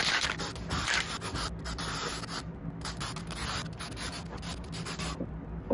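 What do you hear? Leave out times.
Aerosol can of Minwax water-based Polycrylic clear finish sprayed in repeated bursts of hiss, stopping and starting many times, with a few sharp knocks between bursts.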